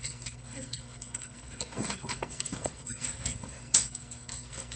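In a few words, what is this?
chalk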